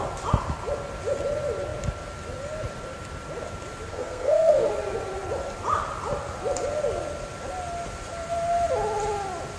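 A field recording of a series of hooting calls, each bending up and then dropping at the end, about one every second or two; near the end two calls overlap. A thin steady whine runs underneath, and there is a dull knock about half a second in.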